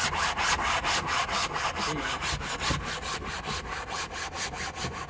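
Fabric car headliner being scrubbed by hand, quick even back-and-forth strokes, about five or six a second, each a short scratchy rub.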